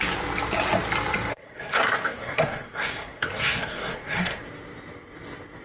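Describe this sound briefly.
Kitchen handling sounds: scattered knocks and clinks of a metal cooking pot and utensils, including a wooden spatula working in the pot.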